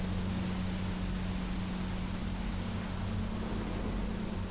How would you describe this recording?
Inside the bell tower of the local church. The sound of the 4pm bells. Heinerscheid, Kirche, Glocken, Im Glockenturm der Ortskirche. Das Läuten der 4-Uhr-Glocken. Heinerscheid, église, cloches, A l’intérieur du clocher de l’église du village. Le son du carillon de 16h00. Project - Klangraum Our - topographic field recordings, sound objects and social ambiences